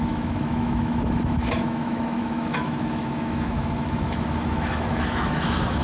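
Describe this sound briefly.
Kubota U35-4 mini excavator's three-cylinder diesel engine running steadily as the machine travels on its tracks over gravel.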